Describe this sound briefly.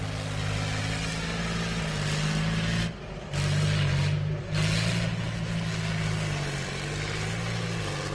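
BMP-1 infantry fighting vehicle's V6 diesel engine running hard under load in loose sand, its note rising and falling as it is revved. The sound breaks off abruptly several times.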